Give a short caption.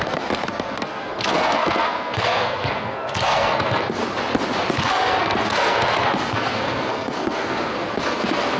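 Fireworks going off: many sharp cracks.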